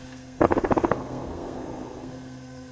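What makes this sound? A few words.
blast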